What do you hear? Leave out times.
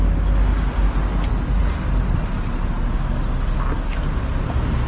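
Road traffic: a steady low rumble of motor vehicles.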